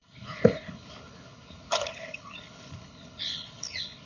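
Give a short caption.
Ragi mudde (finger-millet dough) being worked by hand.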